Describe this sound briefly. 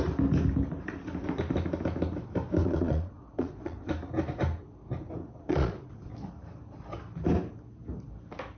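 Cardboard box being handled by hand.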